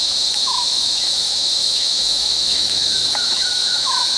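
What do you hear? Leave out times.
Steady high-pitched drone of insects.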